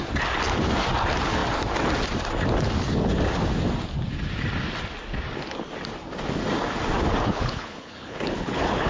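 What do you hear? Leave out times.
Wind rushing over the helmet camera's microphone, mixed with skis scraping and hissing over snow.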